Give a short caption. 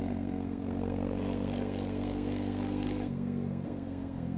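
Yamaha YS 250 Fazer's single-cylinder four-stroke engine pulling away under throttle, its pitch rising.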